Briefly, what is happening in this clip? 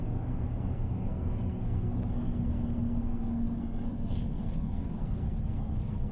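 Cabin of a MAN Lion's City Ü A20 bus on the move: the diesel engine runs with a steady low drone.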